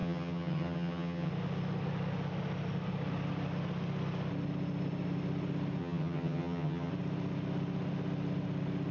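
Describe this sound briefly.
A light floatplane's piston engine and propeller droning steadily in cruise, heard from inside the cabin.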